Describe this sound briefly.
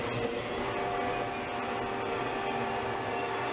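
Freight locomotive horn giving a horn salute.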